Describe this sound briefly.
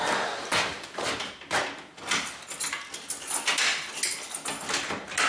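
Keys jangling and a door's lock and handle clicking and rattling in a run of irregular knocks and scrapes.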